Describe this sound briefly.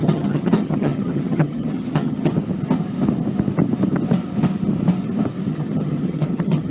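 Steam-hauled passenger train running at speed, heard from a carriage window: a steady rumble of the coaches with wheels clicking over the rail joints.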